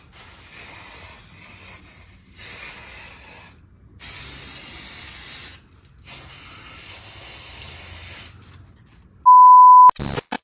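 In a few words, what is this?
spray can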